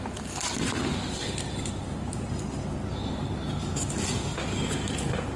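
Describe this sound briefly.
Aluminium foil tape crinkling and crackling as fingers press and fold it down over a circuit board.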